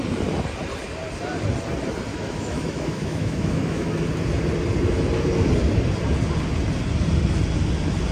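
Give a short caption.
City street ambience.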